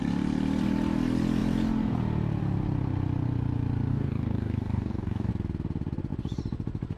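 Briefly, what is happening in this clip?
Motorcycle engine running while riding, its pitch rising and falling as the rider speeds up and eases off.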